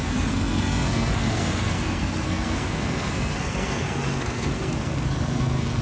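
A motor vehicle's engine running steadily, a low hum under a steady hiss, with the hum dropping lower about halfway through.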